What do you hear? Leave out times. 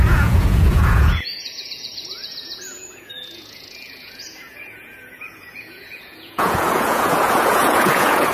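Small birds chirping.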